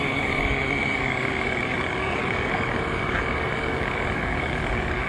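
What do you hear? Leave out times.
Traxxas T-Maxx RC monster truck's VX 18 two-stroke nitro engine running steadily, its pitch wavering a little with the throttle.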